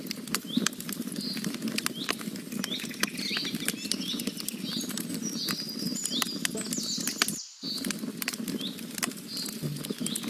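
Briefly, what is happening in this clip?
Campfire of burning logs crackling and popping steadily over a low rush of flame.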